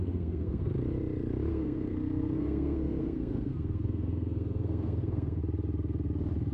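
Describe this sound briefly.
Enduro dirt bike engine running steadily, its pitch wavering a few times as the throttle changes.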